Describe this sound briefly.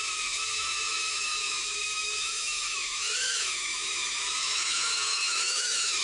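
EMAX TinyHawk micro quadcopter's tiny brushless motors and ducted propellers whining in flight.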